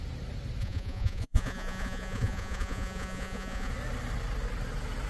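Infantry Squad Vehicles' diesel engines idling in a steady low rumble. The sound drops out for an instant about a second in.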